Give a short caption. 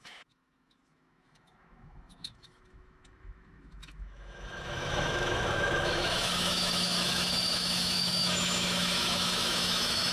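Benchtop bandsaw running and cutting aluminum angle stock: a steady motor hum under the blade's hissing rasp.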